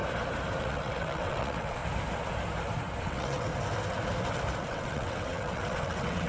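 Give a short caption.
John Deere 7290R tractor running steadily under load, driving a Stade corn mill that is grinding corn cob mix. A continuous low engine hum with dense grinding noise over it.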